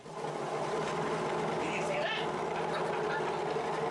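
Stirricane bucket-lid mixer's small electric motor switched on and running at a steady speed, a steady hum that starts about a quarter second in.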